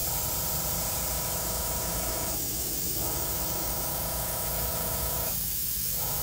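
Airbrush spraying with a steady hiss of air and paint, held farther off the paper for soft shading. A faint hum under the hiss drops out briefly three times, about three seconds apart.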